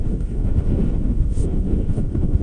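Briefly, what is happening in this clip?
Wind buffeting the microphone: a loud, uneven low rumble that rises and falls in gusts, with some faint rustling over it.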